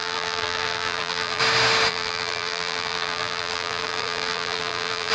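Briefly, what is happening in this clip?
Long-reach drywall pole sander running steadily against a plasterboard ceiling, with its dust-extraction hose attached: a constant motor whine over a dense hiss.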